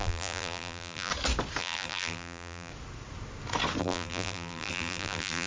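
A printed paper cross-stitch chart being handled and moved: paper rustling and crinkling in two spells, each with a few sharp crackles.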